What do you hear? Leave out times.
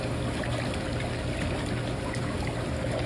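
Water in a backyard swimming pool gently lapping and trickling, with small scattered splashes over a steady low hum.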